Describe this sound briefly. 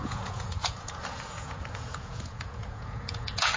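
A Lee-Enfield No. 1 Mk III rifle being loaded from a .303 British charger whose rounds are stacked with each rim in front of the last.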